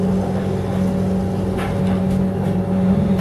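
Steady low hum, like a small motor or electrical hum, with a few faint clicks.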